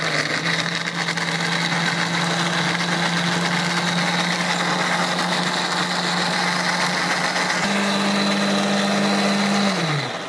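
Philips countertop blender motor running steadily, grinding a wet spice paste of shallots, garlic, chillies and candlenut. Its hum jumps higher about seven and a half seconds in, then the motor is switched off and winds down near the end.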